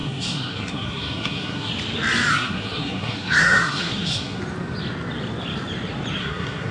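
A crow cawing twice, about two and three and a half seconds in, with fainter bird calls around it over a steady low background rumble.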